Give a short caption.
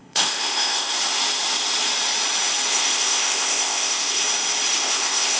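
Small power tool running steadily while a wooden chopstick is ground to a point against an abrasive strip.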